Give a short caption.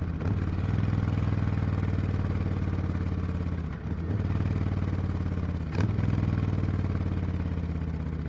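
Harley-Davidson V-twin motorcycle engine and exhaust under way, heard from the rider's seat.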